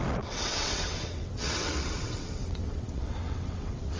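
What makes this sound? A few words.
breathing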